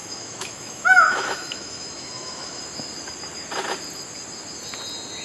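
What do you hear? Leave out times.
Steady high insect drone with faster pulsing insect chirps above it, and a few short bird calls.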